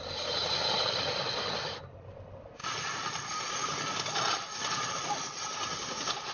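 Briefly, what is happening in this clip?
A steel turning tool cutting into a large log spinning on a wood lathe, a rough hissing scrape that comes in repeated passes.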